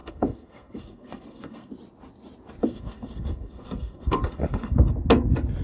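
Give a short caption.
Hand screwdriver turning the screws of a plastic door-mirror base plate on a car door, with scattered small clicks and taps of metal and plastic.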